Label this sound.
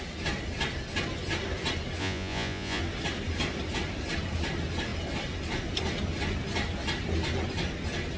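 machinery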